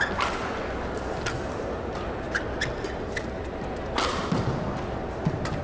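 Badminton rally: racket strings striking the shuttlecock again and again, sharp cracks about a second apart. The loudest is a hard overhead hit about three and a half seconds in.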